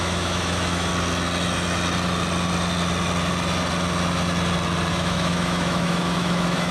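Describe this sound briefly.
Kubota M6040SU tractor's diesel engine running steadily under load as it drags a disc plow through a flooded rice paddy.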